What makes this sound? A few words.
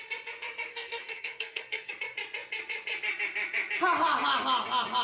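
duck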